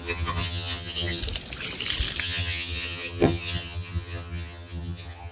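Water pouring from a cast-iron hand pump's spout and splashing onto the stone platform as a mango is rinsed under the stream. The flow is heaviest in the middle and dies away over the last couple of seconds.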